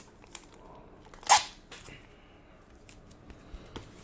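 Trading cards in plastic sleeves and top loaders being handled and gathered on a table: faint scattered clicks and rustles, with one sharp, much louder click about one and a half seconds in.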